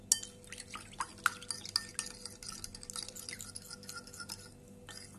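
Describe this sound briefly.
Metal teaspoon stirring gelatine into water in a ceramic bowl: soft scraping and splashing with light clinks of the spoon against the bowl, a few of them sharper.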